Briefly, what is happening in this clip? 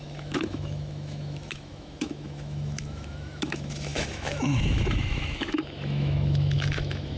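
Marron (freshwater crayfish) shells clicking, cracking and scraping against a plastic bucket as they are handled and their heads twisted off the tails. Sharp clicks come throughout.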